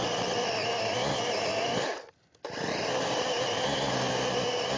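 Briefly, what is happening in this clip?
DeWalt 20V MAX XR 12-inch cordless electric chainsaw running at full speed with its bar down in a small stump.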